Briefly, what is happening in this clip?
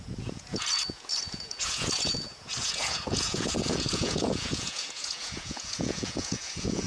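Rustling and knocking of a spinning rod and reel being handled, with sleeve and clothing brushing close to the microphone and a few brief scratchy hisses.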